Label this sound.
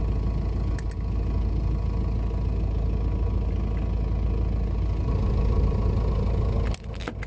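car engine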